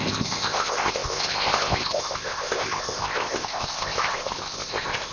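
Water sloshing and splashing around the legs of someone wading through a slow river, an irregular run of small splashes.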